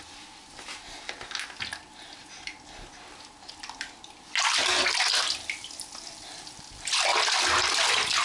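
Baby splashing bath water in a tub with his hands: soft drips and sloshes at first, then two loud bursts of splashing, one about four and a half seconds in and a longer one near the end.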